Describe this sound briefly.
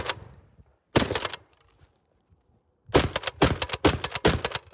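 Sero GM6 Lynx .50 BMG semi-automatic bullpup rifle firing.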